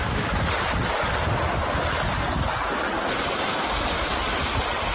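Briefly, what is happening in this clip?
Mountain stream rushing over rocks, a steady wash of water, with wind buffeting the microphone in uneven gusts.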